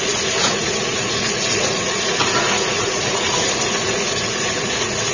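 Steady, even sizzle of chopped potatoes, tomatoes, onions and peanuts frying in oil in an open pressure cooker, with spice powder just added.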